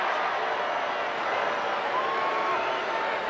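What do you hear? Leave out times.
Ballpark crowd noise: a steady murmur of many voices, with a few faint held tones rising out of it now and then.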